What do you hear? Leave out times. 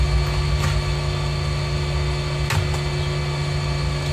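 A steady machine hum runs throughout, with a few light clicks and taps as the laptop's display panel is handled and pried apart.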